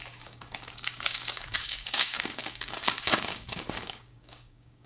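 A plastic trading-card pack wrapper being torn open and crinkled by hand, a dense crackling that stops about four seconds in.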